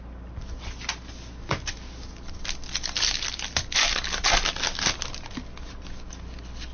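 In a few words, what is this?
foil wrapper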